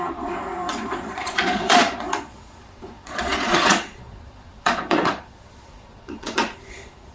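Samsung SV-221X VHS video recorder's tape mechanism whirring and clunking, with a sharp click about one and a half seconds in, then ejecting a cassette: a whir after the eject button is pressed about three seconds in, followed by a few mechanical clicks as the tape is pushed out.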